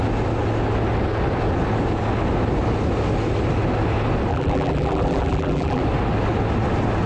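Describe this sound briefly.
A vehicle driving steadily on the road: engine and road-and-wind noise with a constant low hum.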